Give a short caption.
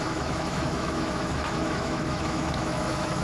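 Steady whirring hum of running electrical machinery: the generator unit's drive motor together with the box fan and hair dryers it is powering, with a couple of faint clicks.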